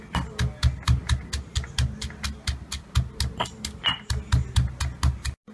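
Stone pestle pounding chillies, shallots, garlic and anchovies into a paste in a stone mortar: steady strikes about four a second, stopping abruptly near the end.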